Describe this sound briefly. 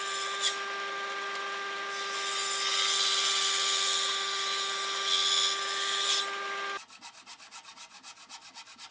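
An electric disc sander running with a board pressed against its disc: a steady motor hum under the grinding of wood.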